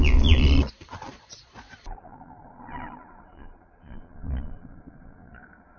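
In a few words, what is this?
bird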